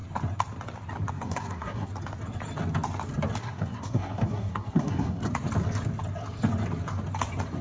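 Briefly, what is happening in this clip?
A carriage horse's hooves clip-clopping steadily as it pulls the carriage, over a steady low rumble of the carriage rolling along.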